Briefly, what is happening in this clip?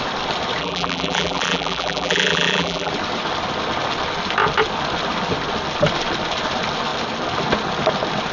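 Generator engine running steadily, powering the lights.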